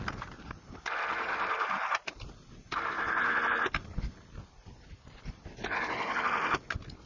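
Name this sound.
lathe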